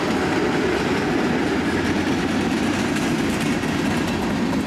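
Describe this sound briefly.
Freight train cars rolling past: a steady rumble of steel wheels on the rails.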